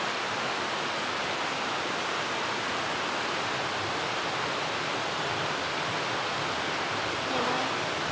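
Steady rushing of flowing stream water, an even hiss that does not change.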